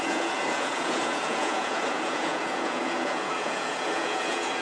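Freight train cars rolling past, autoracks and then covered hoppers, their steel wheels clattering on the rails in a steady rumble. A few sharp clicks come in the first second.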